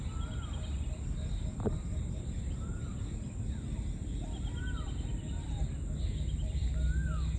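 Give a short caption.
Evening tropical outdoor ambience.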